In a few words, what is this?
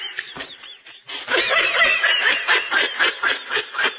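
laughter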